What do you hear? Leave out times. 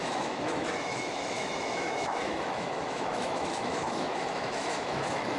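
Suburban electric train (elektrichka) running along the line: a steady rolling noise with a few sharp wheel clicks over rail joints.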